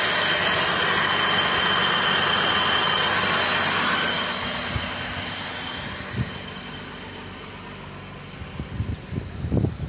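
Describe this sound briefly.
Holden VX Commodore's 3.8-litre Ecotec V6 running, heard up close as the recorder moves around the car. It is loudest at the open engine bay, where the intake draws through a cone pod air filter.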